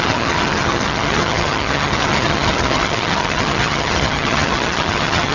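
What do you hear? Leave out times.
Light rain dripping on concrete close by, over the steady hiss and low rumble of busy traffic on wet roads far below.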